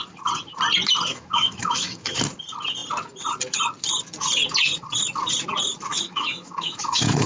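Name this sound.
budgerigar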